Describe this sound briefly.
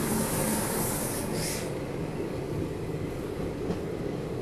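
Passenger train running on the rails, heard from an open coach door: a steady rumble of wheels on track.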